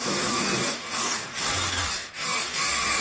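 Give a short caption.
Cordless drill with a countersink bit boring countersunk holes into plywood, the motor whining in short bursts as the trigger is squeezed and released.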